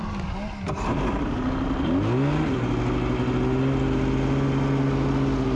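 Snowmobile engine accelerating: its pitch rises about one and a half seconds in, then it runs steadily at speed. There is a single click about half a second in.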